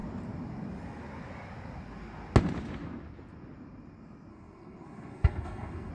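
Aerial fireworks bursting: two sharp bangs about three seconds apart, each trailed by a short echoing rumble.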